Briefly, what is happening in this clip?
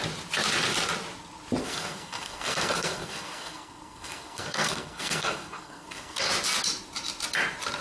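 Toilet paper being tugged off a wall-mounted roll: the roll spins on its holder and the loose paper rustles and crumples, in irregular short bursts.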